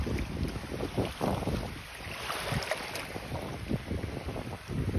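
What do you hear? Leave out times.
Wind buffeting the microphone over small waves lapping in shallow sea water.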